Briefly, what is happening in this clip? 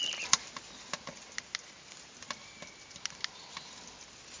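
Tomato stew simmering in a cast-iron skillet on a wood stove, quietly sizzling and bubbling with many small irregular pops.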